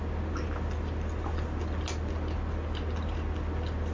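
Close-up mouth sounds of someone eating a spoonful of blueberry mousse cake: soft wet clicks and smacks while chewing, with one sharper click about two seconds in. A steady low hum runs underneath.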